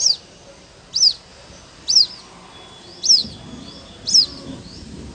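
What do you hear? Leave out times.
A downy water-bird chick peeping.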